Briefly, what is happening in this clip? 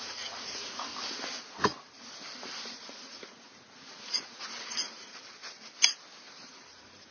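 Hands working a Massey Ferguson Multi Power input shaft into its cast housing: a handful of sharp metallic clicks and knocks as the parts touch, with soft rustling of hands and clothing in between.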